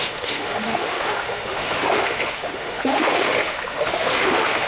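Small waves washing up on the sand at the shoreline, a rushing hiss that swells and fades several times.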